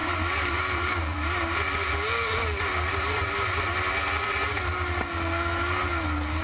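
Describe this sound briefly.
Kart cross buggy's motorcycle-derived engine, heard close from an onboard camera, pulling hard around a dirt circuit, its note rising and falling repeatedly as the driver accelerates, shifts and lifts for corners, over a constant low rumble.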